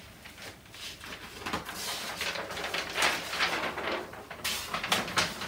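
Large flip-chart paper sheet rustling and crinkling as it is lifted and turned over the top of the easel, an uneven run of crinkles that builds over a few seconds.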